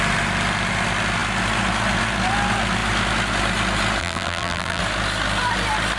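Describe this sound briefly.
Engines of two Massey Ferguson tractors, a 135 and a 240, running while chained together in a tug-of-war.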